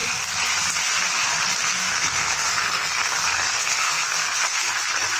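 Sliced onions and onion paste sizzling in hot mustard oil in a kadai, stirred with a spatula; a loud, steady frying hiss.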